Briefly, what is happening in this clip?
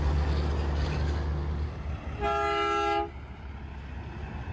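Semi trucks blasting aftermarket train horns as they pass.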